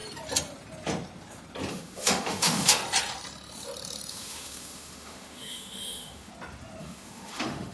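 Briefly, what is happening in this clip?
JCB backhoe loader's diesel engine running under load as the backhoe arm digs and swings, with several sharp clanks and knocks from the arm and bucket.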